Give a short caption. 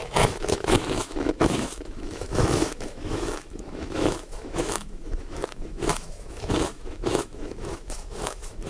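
Close-miked biting and chewing of hard, frosty purple balls: many sharp crunches in quick succession.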